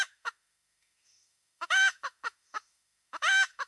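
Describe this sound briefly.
Red junglefowl hen calling to draw a rooster.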